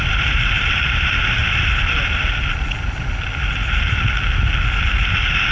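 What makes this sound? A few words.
wind noise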